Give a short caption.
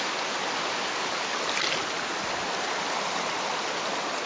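A shallow stream rushing over rocks in a steady, even wash of water. A few sharp little clicks sit on top of it.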